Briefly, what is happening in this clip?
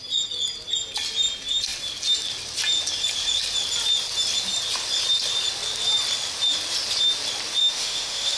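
Hot oil sizzling and crackling steadily in a kadai as murukku dough is pressed into it and deep-fries.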